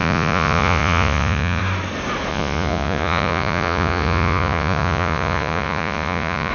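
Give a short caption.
A large motor coach's diesel engine pulling away and accelerating.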